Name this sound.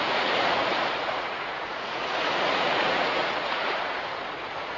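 waves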